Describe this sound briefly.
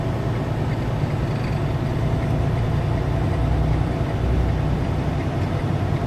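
Semi truck driving, heard from inside the cab: a steady low rumble of diesel engine and road noise.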